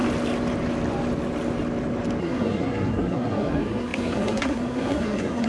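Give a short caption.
Tour boat's engine running at a steady pitch under wind buffeting the microphone and water washing past the hull.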